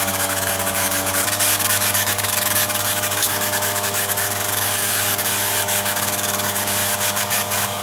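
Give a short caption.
Wire-feed (MIG) welding arc crackling and sizzling as a bead is laid along a steel tube where it meets a steel plate.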